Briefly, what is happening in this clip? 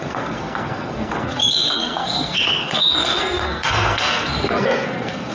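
Table tennis rallies: the ball clicking in quick exchanges off bats and table, with short high squeaks of players' shoes on the court floor.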